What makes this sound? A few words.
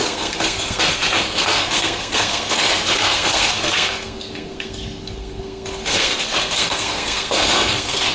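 bag rustling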